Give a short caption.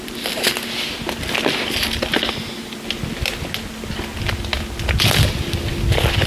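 Footsteps crunching through dry leaf litter and twigs on a forest floor, with scattered crackles and sharp twig snaps.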